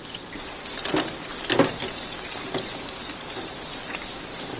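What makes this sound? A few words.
deep fryer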